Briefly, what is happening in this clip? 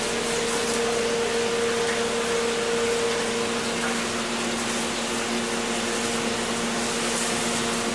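Steady electric hum and fan whir of equipment running inside a food truck's small kitchen.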